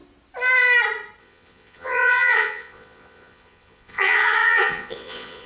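Domestic cat giving three drawn-out meows a second or two apart, in protest at being held over bath water.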